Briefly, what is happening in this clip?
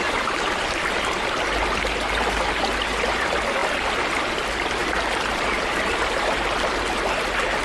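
Steady, even hiss with faint scattered small clicks.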